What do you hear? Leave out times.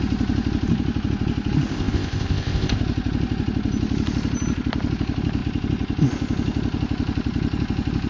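Ducati Multistrada 1200's V-twin engine running at low, steady revs.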